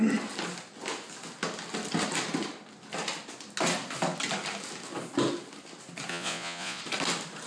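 Plastic packaging crinkling and rustling, with irregular knocks and scrapes against a cardboard box, as a packaged ventriloquist dummy is handled and lifted out. The sharpest knock comes about halfway through.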